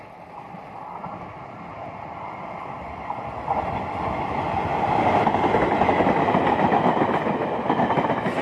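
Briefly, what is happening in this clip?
Taiwan Railways Chu-Kuang Express, a locomotive-hauled train of nine passenger coaches, passing straight through a station.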